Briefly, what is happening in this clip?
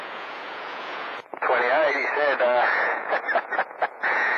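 Distant voices coming in over a mobile two-way radio's speaker, faded and thin over steady static.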